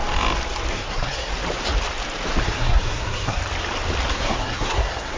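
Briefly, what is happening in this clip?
Wind noise on the microphone with water lapping against a bass boat's hull: a steady rush with a gusting low rumble.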